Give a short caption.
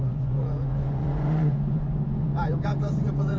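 VW Golf 7 GTI's turbocharged four-cylinder engine with a stage 1 remap, heard from inside the cabin while driving.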